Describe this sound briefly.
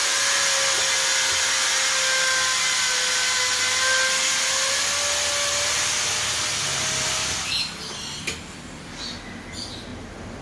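Tyre-changing machine working a scooter wheel.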